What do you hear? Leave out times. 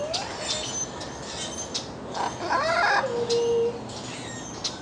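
Macaws calling in an aviary: several drawn-out, swooping calls.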